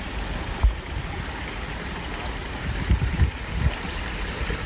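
Wind blowing across the microphone: a steady rushing noise with a few low, irregular rumbles from gusts.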